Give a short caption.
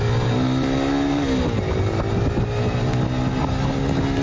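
Motorcycle engine running while being ridden, heard from the rider's seat.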